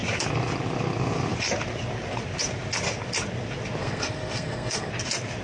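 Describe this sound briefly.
Small dog being petted by hand: about eight short, sharp clicks and smacks at uneven intervals, over a faint low hum.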